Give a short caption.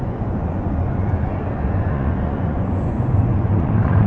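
Distant city traffic, a steady low rumble.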